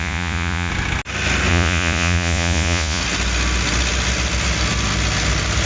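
Heavy diesel engine of a crane or tanker lorry running steadily at low speed with a deep rumble; the sound drops out for an instant about a second in, then comes back with a stronger low rumble.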